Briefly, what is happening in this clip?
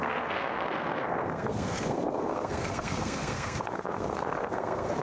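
Wind buffeting the microphone of a camera carried by a fast-moving skier, a loud steady rush, with bursts of higher hiss from skis running over hard snow.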